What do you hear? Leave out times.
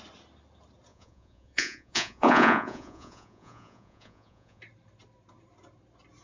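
Clicks and knocks of hands working the wire-feed drive of a flux-core MIG welder while threading the welding wire.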